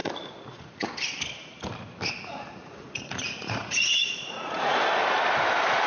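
Tennis ball struck by rackets in a quick exchange of shots, with shoes squeaking on the indoor hard court. About four and a half seconds in, the arena crowd breaks into loud applause and cheering as the point is won.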